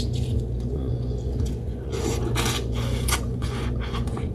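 Snow crab leg shells being cracked and pulled apart by hand, giving a few short crackles and snaps.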